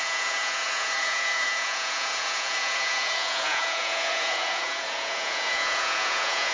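Handheld hair dryer blowing steadily, a constant rush of air with a faint high whine, heating a motorcycle's vinyl sticker to loosen its adhesive.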